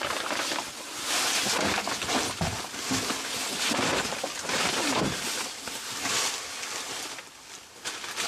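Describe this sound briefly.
Plastic bags and tarp sheeting rustling and crinkling in irregular bursts as stored things are handled and shifted.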